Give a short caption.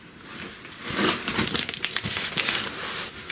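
Close handling noise: clothing and gear rustling and scraping against the body-worn camera as it and the lamps are handled, with several sharp knocks.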